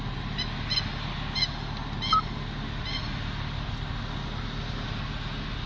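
Steady in-cabin hum of the running Hyundai i30, its engine and ventilation fan, with a quick run of five short, high chirps spread over the first three seconds.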